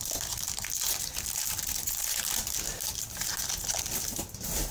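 Plastic wrapper of a trading card pack being torn open and crinkled by hand, a dense, irregular crackling that dies away near the end.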